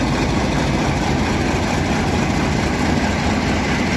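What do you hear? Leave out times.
Pakistan Railways diesel-electric locomotive engine running as it pulls a passenger train slowly out of the station, passing close by. The sound is loud and steady throughout, with a faint whine over the engine.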